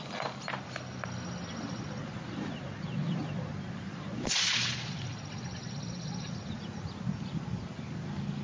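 A long whip cracking once, loudly, about four and a half seconds in. A quick run of five sharp clicks comes earlier, about half a second to a second in.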